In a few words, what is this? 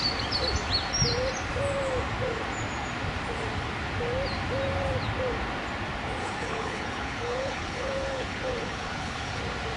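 dove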